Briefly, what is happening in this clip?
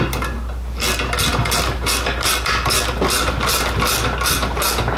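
Hand ratchet clicking as a nut is run down on a bolt: a few single clicks.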